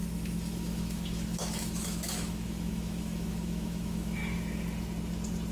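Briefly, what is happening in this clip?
Taquitos frying quietly in a skillet over a gas burner, under a steady low hum.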